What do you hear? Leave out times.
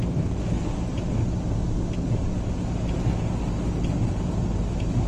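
Heavy rain and the rush of floodwater under a car's tyres, heard from inside the car as a steady, loud low rumble.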